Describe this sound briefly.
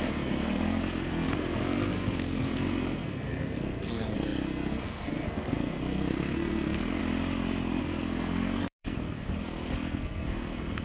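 Off-road dirt bike engine running hard under load, its pitch rising and falling with the throttle as it climbs a muddy trail, heard close up from the rider's helmet camera.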